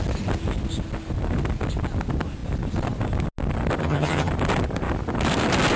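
Heavy wind buffeting the camera microphone over the low rumble of a moving vehicle, dense and crackly throughout. The sound drops out for an instant about three and a half seconds in, then resumes.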